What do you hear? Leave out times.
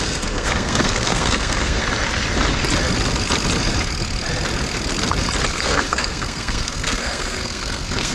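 Giant Reign 29-inch enduro mountain bike being ridden over a rocky trail: continuous tyre noise on rock and dirt with scattered clicks and rattles from the bike over bumps, under a steady low rumble.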